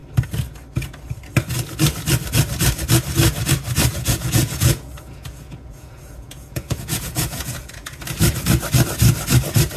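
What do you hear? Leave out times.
Green apple being grated by hand on a stainless-steel grater: quick repeated rasping strokes in two runs.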